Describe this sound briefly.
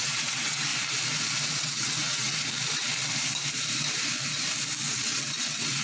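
Sliced vegetables sizzling in hot oil in a stainless-steel wok while being stirred with a metal spatula.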